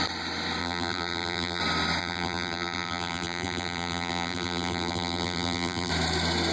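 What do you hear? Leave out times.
Cat 247 compact track loader's diesel engine running steadily under load while it drives a hydraulic-motor-powered King Kutter rotary brush cutter through tall grass, its pitch wavering as the load changes. The sound drops abruptly a few times and builds back up.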